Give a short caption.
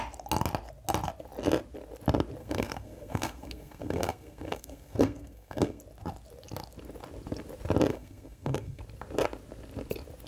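Close-miked biting and chewing of dry white pressed-chalk bars.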